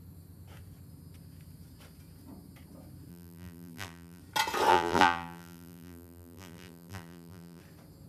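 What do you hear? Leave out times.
Hard objects being handled and clattering.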